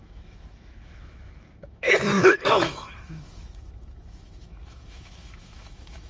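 A man clears his throat with a short, harsh cough about two seconds in, brought on by spice in the fried chicken he is eating.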